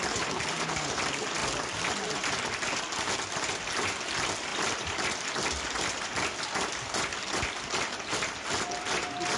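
A theatre audience applauding a band at the close of a concert: a dense, steady ovation of many hands that settles into more even, rhythmic clapping in the second half.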